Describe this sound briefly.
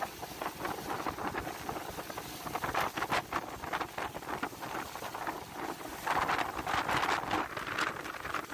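Strong wind buffeting the microphone in uneven gusts over a rough sea, with waves and spray washing against the fishing boat.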